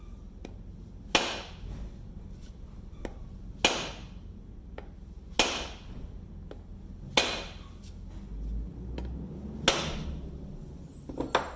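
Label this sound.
rubber mallet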